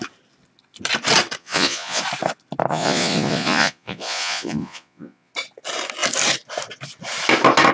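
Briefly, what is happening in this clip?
Cardboard shipping case being opened by hand and the shrink-wrapped card boxes inside slid out and stacked.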